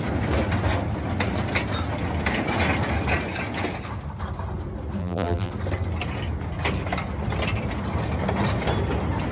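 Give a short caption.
Small 2 ft narrow-gauge locomotive running with its train along the track: a steady low engine drone under continual rattling and clanking as the train bounces along.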